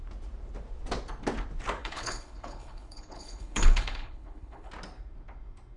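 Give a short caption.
A run of clicks and knocks.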